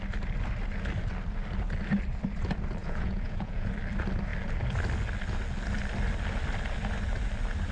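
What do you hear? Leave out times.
Wind rumbling on the microphone of a moving bicycle, mixed with the rolling noise of tyres on a dirt road.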